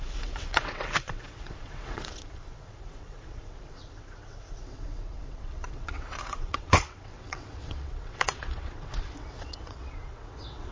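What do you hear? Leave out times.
Break-barrel spring-piston air rifle (Remington Express) handled with several sharp clicks of cocking and loading.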